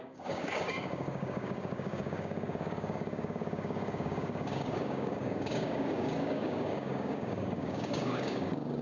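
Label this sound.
tractor engine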